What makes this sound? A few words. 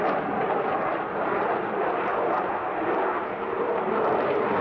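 jet engine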